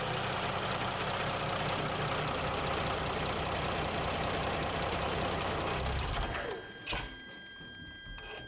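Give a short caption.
Mercedes OM642 3.0 L V6 turbodiesel running just after starting, loud with diesel clatter.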